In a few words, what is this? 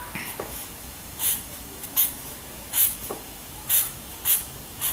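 marker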